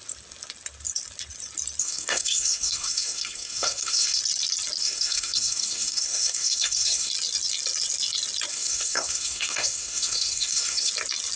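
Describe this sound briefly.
Potato tikki patties shallow-frying in hot oil in a kadhai: a steady sizzle with sharp crackling pops.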